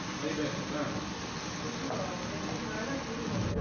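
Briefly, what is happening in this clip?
Chopped onion-tomato masala sizzling in a frying pan while a wooden spatula stirs it, with scattered sharp taps and scrapes of the spatula on the pan.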